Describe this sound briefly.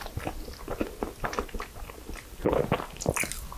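Close-miked eating: a person biting and chewing desserts, with many small crunches and mouth clicks.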